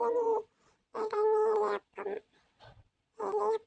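A young child's high-pitched voice in drawn-out vocal sounds, about four in a row, each under a second, held at a fairly steady pitch.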